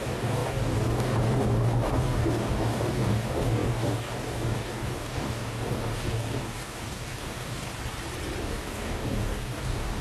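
Steady rain falling with a long roll of thunder that starts right at the beginning, is loudest in the first few seconds and fades by about seven seconds in, with a smaller swell of rumble near the end.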